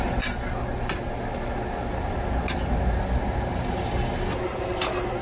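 A few short, sharp clicks of a spoon against a ceramic plate as curry is spooned over rice, the first the loudest, over a steady low hum.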